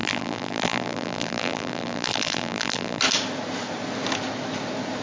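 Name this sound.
computer keyboard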